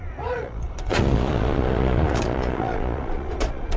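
Artillery fire: one loud blast about a second in, its noise trailing off slowly, with a few fainter cracks after it.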